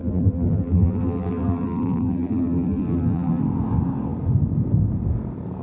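Motorcycle riding at steady road speed: wind buffets the microphone in a constant low rumble, over which a motorcycle engine hums steadily, most clearly during the first few seconds.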